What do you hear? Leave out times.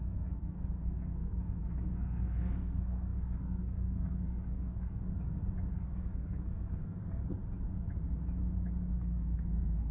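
Steady low rumble of engine and road noise inside a moving vehicle's cabin while driving at road speed, easing off briefly a couple of times.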